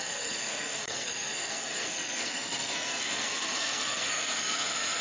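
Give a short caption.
Model jet turbine running with a steady rushing noise and a high whine.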